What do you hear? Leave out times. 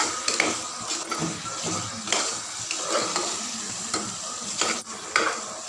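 Metal spoon stirring mutton masala in a pressure cooker: repeated scrapes and clicks of the spoon against the pot over the sizzle of the masala frying.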